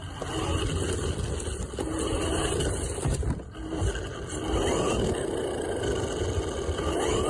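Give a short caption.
Small battery-electric four-wheel-drive RC truck driving over dirt in several passes: its motor whines up and down while the tyres scrape and kick up dirt.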